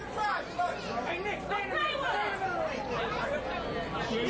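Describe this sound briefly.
Several voices talking and calling out over one another: crowd chatter with no single clear speaker.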